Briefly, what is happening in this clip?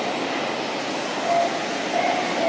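Steady outdoor background noise, an even hiss and rumble, with a few short, faint tones rising above it now and then.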